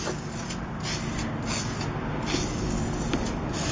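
Rust-Oleum oil-rubbed bronze metallic aerosol spray paint hissing from the can in several bursts with brief pauses, as paint is sprayed onto metal cabinet hinges and drawer pulls.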